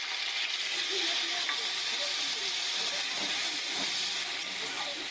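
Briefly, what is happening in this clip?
Cubed potatoes frying in hot oil in a kadhai with freshly added wet garlic and mustard paste.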